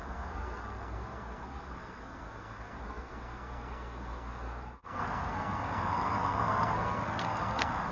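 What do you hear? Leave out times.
2007 Volkswagen Beetle's 1.6-litre four-cylinder petrol engine idling.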